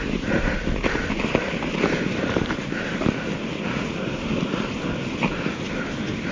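Mountain bike riding over snow: tyres crunching and the bike knocking over bumps, with wind on the microphone and a soft swishing sound repeating two to three times a second.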